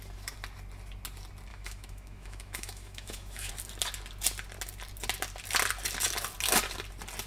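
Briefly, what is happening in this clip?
Foil wrapper of a Panini Court Kings basketball card pack being torn open and crinkled in gloved hands: irregular ripping and crackling that comes in several louder spells.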